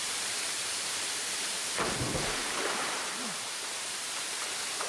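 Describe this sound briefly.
Waterfall pouring into a rock pool: a steady rush of falling water with a few louder swells.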